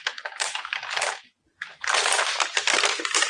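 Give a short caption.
A large sheet of thin paper, a folded instruction leaflet, crinkling and rustling as it is handled and folded, in a series of irregular bursts with short pauses between them.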